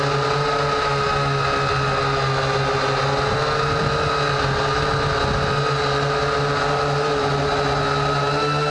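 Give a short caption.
Syma X8HG quadcopter's motors and propellers, picked up by its own onboard camera: a loud, steady whine while it hovers.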